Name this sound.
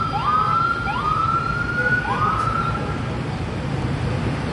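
siren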